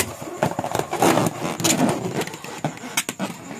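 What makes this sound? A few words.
balloon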